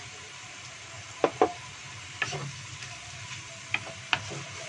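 Wooden spatula stirring a saucy stir-fry in a non-stick wok, clacking against the pan in several sharp knocks, mostly in pairs, over a faint steady sizzle.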